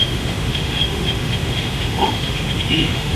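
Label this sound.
hippo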